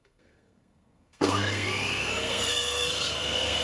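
A stationary power saw switched on about one and a half seconds in, its motor spinning up with a rising whine and then running steadily at speed. A few faint knocks from handling the wood come before it.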